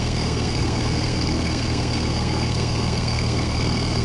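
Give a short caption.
Light aircraft's piston engine and propeller droning steadily, heard loud inside the cabin.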